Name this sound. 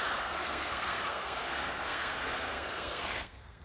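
water spray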